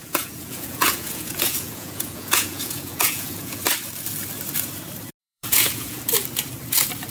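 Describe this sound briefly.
Dry palm fronds and twigs crackling and popping as they burn in a small fire pit, with sharp irregular snaps throughout.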